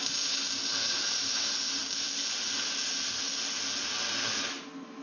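Spray paint hissing in one steady burst that stops sharply near the end.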